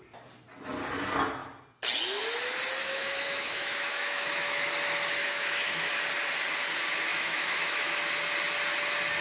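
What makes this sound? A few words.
angle grinder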